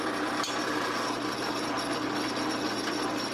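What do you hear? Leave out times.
Drill press running as a small carbide bit pilot-drills a hole in a cast iron valve body casting.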